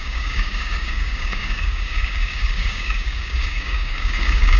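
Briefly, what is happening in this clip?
Dog sled gliding over a packed snow trail: a steady hiss of the runners on snow over a low rumble.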